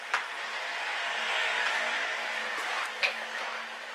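A rushing noise that swells to its loudest around the middle and fades again, with two sharp clicks about three seconds apart.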